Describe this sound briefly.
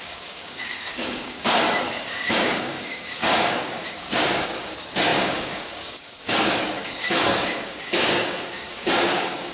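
Automatic chopstick packing machine running.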